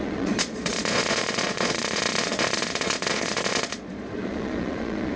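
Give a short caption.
Two short MIG tack welds.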